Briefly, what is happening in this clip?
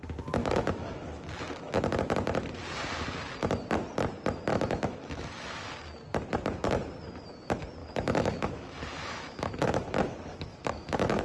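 Fireworks display: aerial shells bursting in many sharp bangs, irregular and often in rapid clusters.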